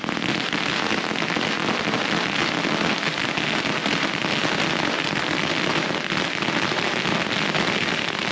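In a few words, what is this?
fireworks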